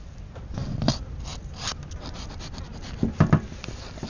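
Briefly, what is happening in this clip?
Knife slashing lines into a large raw fish: irregular scrapes, with a few sharper knocks of the blade.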